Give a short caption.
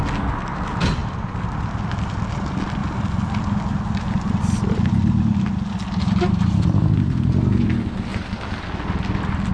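Outdoor car-meet ambience.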